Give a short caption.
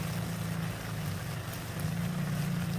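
Heavy rain pattering densely into a puddle.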